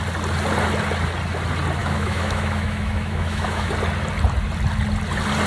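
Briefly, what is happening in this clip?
Small waves washing onto a sandy beach, with wind gusting on the microphone.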